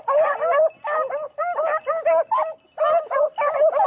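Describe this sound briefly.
A pack of beagles baying as they run a rabbit's scent trail, several dogs calling over one another in quick repeated cries.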